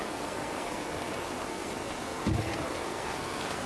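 Steady background hiss with a single short, low thump a little past halfway through.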